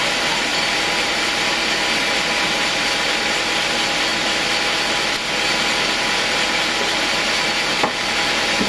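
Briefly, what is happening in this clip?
Homemade band sawmill running steadily, a constant mechanical noise with a high whine held throughout.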